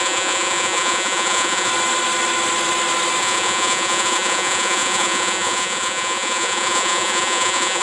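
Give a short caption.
Metal lathe running under power with a steady gear whine as it turns a small metal shaft.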